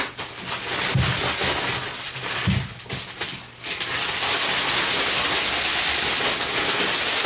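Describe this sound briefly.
Fabric rustling as a dark garment is folded.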